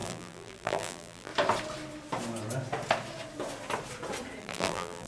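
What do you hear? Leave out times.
Footsteps of people walking in single file through a narrow rock-cut tunnel and up stone steps.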